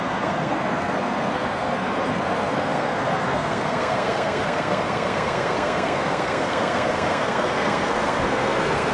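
A mountain river rushing over rocks: a steady rush of water that grows a little louder over the span.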